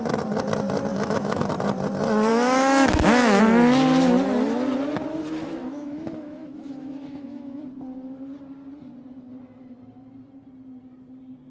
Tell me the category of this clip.
Soundscapes > Other